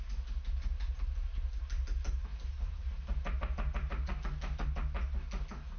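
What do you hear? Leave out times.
Metal-headed meat mallet pounding a boneless chicken thigh flat on a wooden cutting board.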